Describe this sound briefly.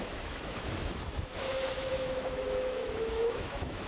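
Wind and rushing sea around a racing trimaran under way in rough water, with wind buffeting the microphone.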